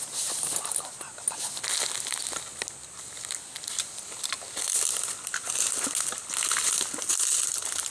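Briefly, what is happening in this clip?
Footsteps crunching and crackling through dry bamboo sticks and fallen leaves, in irregular bursts.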